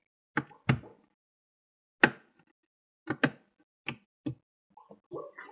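Plastic retaining clips of an ASUS Transformer Book Flip TP501U laptop's bottom cover snapping loose as the cover is pried off. About seven sharp, separate clicks, with faint handling noise near the end.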